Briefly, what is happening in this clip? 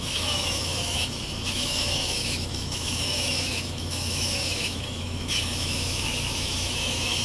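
Hurricane cordless foot drill running, its spinning sanding pad rubbing callused skin off a heel. It makes a steady hum under a rasping hiss.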